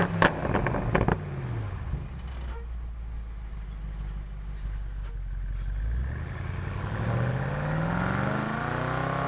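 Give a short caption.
BMW M850i's twin-turbo 4.4-litre V8 and exhaust, running with a steady low rumble.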